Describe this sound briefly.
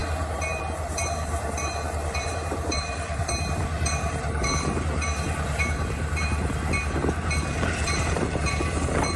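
Diesel-electric locomotive engine running with a deep steady rumble as the train rolls past.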